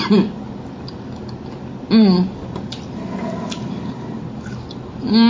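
A woman making three short closed-mouth "mmm" sounds of enjoyment while chewing a mouthful of fried chicken, the last one longer with a wavering pitch; quieter chewing in between.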